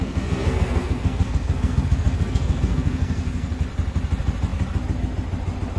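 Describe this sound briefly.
Yamaha WR 155's single-cylinder engine idling steadily, run after a thermostat replacement to bleed air from the cooling system.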